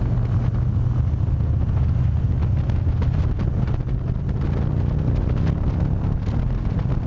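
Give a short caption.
Harley-Davidson V-twin motorcycle engine running steadily while riding, mixed with heavy wind noise on the microphone.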